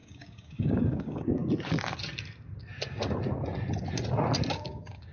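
Wind rumbling on a handlebar camera's microphone and a gravel bike rolling over a cracked, rough asphalt path, with scattered short clicks and rattles from the bike.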